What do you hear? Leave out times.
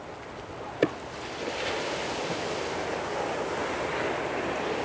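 Small Mediterranean waves breaking and washing onto a sandy, pebbly shore: a steady surf hiss, with some wind on the microphone.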